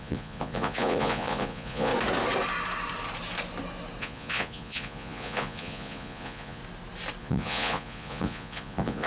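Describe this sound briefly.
Scattered clicks, taps and knocks of hands working plastic shower fittings: a shower hose being screwed onto the faucet and the hose holder being handled.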